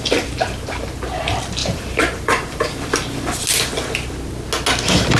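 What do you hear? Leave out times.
A large dog on a rubber training platform making small clicks and mouthing sounds as she takes treats from a hand.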